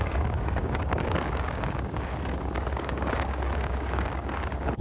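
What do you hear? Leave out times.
Wind buffeting the microphone on a boat under way, over a steady low rumble from the boat's motor, with irregular gusts throughout.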